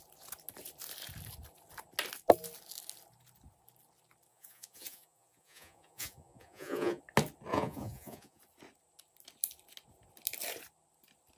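Glossy slime squished and stretched by hand in a glass bowl: wet squelches and crackling air-bubble pops, with one sharp click about two and a half seconds in and the loudest run of squelches around six and a half to seven and a half seconds in.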